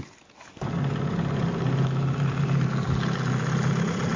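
Johnson 9.9 hp outboard motor running steadily, coming in abruptly a little under a second in.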